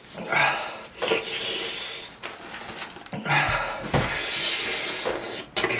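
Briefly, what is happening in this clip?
Paper tissues rustling and crumpling, broken by coughs, sniffs and heavy breaths: a person suffering the burn of an extremely spicy chip.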